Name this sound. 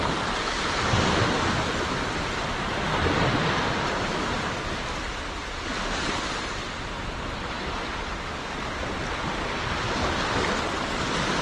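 ocean waves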